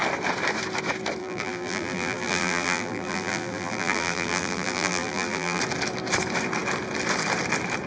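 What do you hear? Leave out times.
Bubble wrap and plastic packaging crinkling and rustling as it is unwrapped by hand.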